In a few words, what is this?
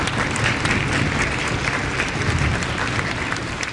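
applause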